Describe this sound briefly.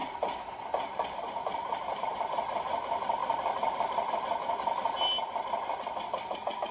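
Radio-controlled model vehicle running.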